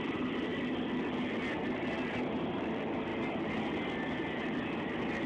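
Steady, loud drone of a Kenworth K104 truck under way at highway speed: engine and road noise heard from inside the cab.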